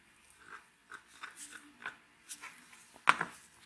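Small scrapes and soft taps of a flat stick spreading freshly poured, thick resin over a panel, with one louder knock about three seconds in.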